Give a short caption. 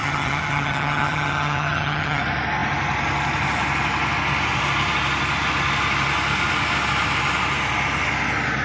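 John Deere 5105 tractor's three-cylinder diesel engine running steadily, heard from the operator's seat.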